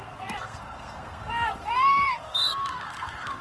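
Players and sideline spectators shouting and yelling during a flag football play. Several short calls are heard, the loudest a drawn-out yell about two seconds in, over a low steady rumble.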